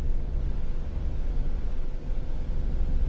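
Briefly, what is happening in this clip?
Camper van heard from inside while driving, with engine and tyres on wet asphalt making a steady low rumble and a faint steady whine.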